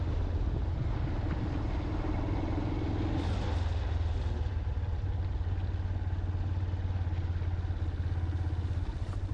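Motorcycle engine running, with wind on the microphone. A brief hiss comes about three seconds in, and the sound becomes uneven and pulsing near the end.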